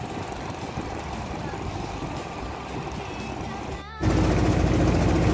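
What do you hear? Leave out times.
Klotok river boat's engine running steadily under way.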